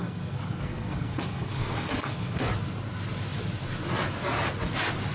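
A few light clicks and knocks with some rubbing, from a hand handling things at the model railway layout, over a faint steady low hum.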